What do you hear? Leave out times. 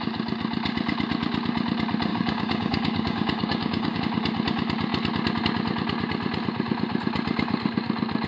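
Single-cylinder diesel engine of a công nông two-wheel tractor cart chugging steadily with a rapid, even beat as it pulls a load of bananas through mud, growing slightly louder as it approaches.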